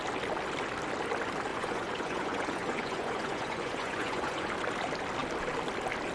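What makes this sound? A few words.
water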